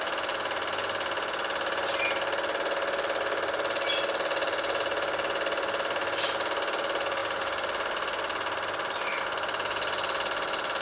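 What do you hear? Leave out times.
Super 8 film projector running: a steady mechanical whir with a few faint ticks.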